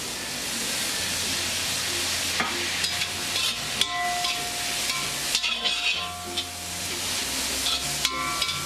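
Chopped vegetables sizzling in hot oil in a wok over a high flame. From about two and a half seconds in, a spatula scrapes and taps against the pan as they are stir-fried.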